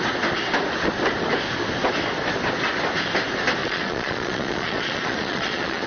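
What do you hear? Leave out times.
Train wheels rolling on the rails and clattering over rail joints in a loud, steady run, heard from aboard a moving train.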